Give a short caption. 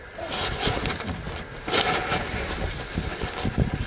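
A caver crawling through a tight rock passage: the caving suit and gear scrape, rub and knock against the rock in irregular bursts.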